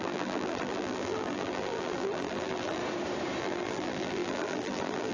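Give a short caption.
A freight train of boxcars and covered hoppers rolls past with a steady rumble of steel wheels on rail, and scattered metallic clicks.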